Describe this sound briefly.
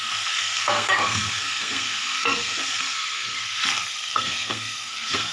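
Chopped flat beans frying in oil in an aluminium pot, with a steady sizzle, while a wooden spatula stirs and scrapes against the pot in frequent short knocks.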